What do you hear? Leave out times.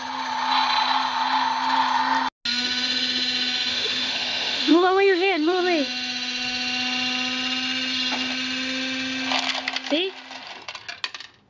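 Battery-powered toy garbage truck's small electric motor whirring steadily as it drives the lift arm.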